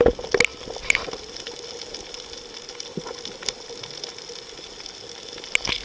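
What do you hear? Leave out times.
Underwater sound picked up by a camera in the sea.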